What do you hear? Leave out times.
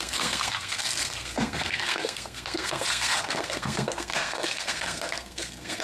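Clear plastic wrapping being peeled and crumpled off an instant noodle cup: a run of crinkling and crackling.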